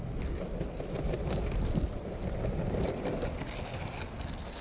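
Skateboard wheels rumbling over rough asphalt, with wind buffeting the microphone.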